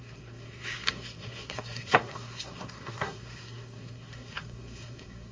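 Paper pages of a picture book being turned and handled: a few faint rustles and soft taps over a low steady hum.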